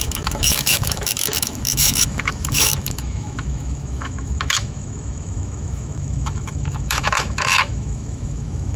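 Socket wrench clicking in quick runs as a bolt is backed out of a motorcycle's stock air cleaner backing plate. Near the end come a few sharp clicks and scrapes as the backing plate is worked loose.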